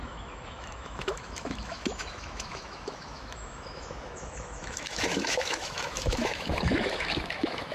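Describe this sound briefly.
Shallow stream water sloshing and splashing, with the flow of the stream underneath: wading and a hooked trout being brought in and handled at the surface.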